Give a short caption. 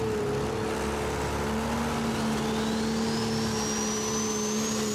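Turbocharged diesel pickup pulling truck at full power down the track. Its turbo whistle climbs steadily to a very high pitch, and the engine note wobbles mid-run.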